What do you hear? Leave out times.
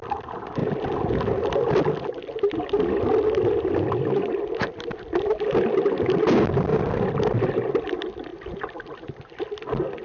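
Muffled underwater noise picked up by a camera held underwater over a coral reef.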